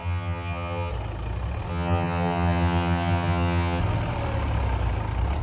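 Four-cylinder diesel engine of a Mahindra 575 DI tractor running steadily at a low, even throb, a little louder around the middle.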